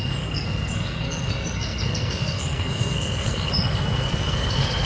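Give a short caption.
Diesel locomotive engine running and powering up, its rumble growing louder.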